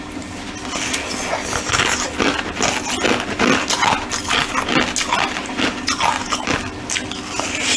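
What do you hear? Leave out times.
Close-up chewing of crushed coloured ice crystals.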